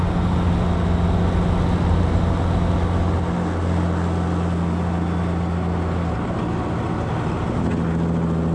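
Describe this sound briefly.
Heavy truck diesel engine running steadily while driving, a deep drone.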